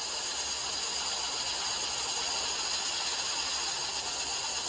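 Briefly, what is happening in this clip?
Sandblasting: a loud, steady hiss of compressed air and abrasive rushing from a blast nozzle.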